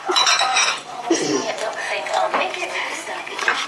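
Metal cutlery clinking against dishes and plates: a quick cluster of sharp clinks in the first half second, then a single clink near the end.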